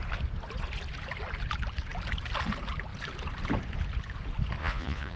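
Small waves lapping and splashing irregularly against a kayak's hull, over a steady low rumble of wind on the microphone.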